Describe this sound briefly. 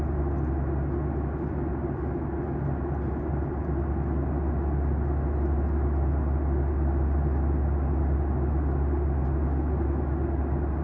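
Cabin noise of a Boeing 737-800 at cruise, heard from a forward window seat: the steady rush of airflow and the drone of its CFM56-7B turbofan engines, with a strong deep hum underneath.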